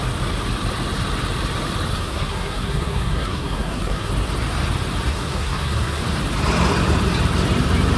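Engine running steadily with a low rumble, getting louder about seven seconds in.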